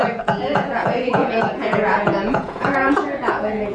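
Rapid, regular tapping or clicking, about four taps a second, steady through the whole stretch.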